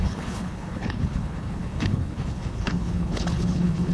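A control-line model airplane's small engine running at a steady high buzz, dropping away about half a second in and coming back near three seconds. Wind rumbles on the microphone, with a few light clicks.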